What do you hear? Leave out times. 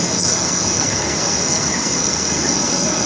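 Steady high-pitched insect chorus in summer woodland.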